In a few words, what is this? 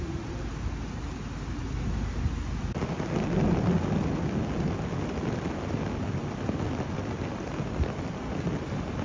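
rain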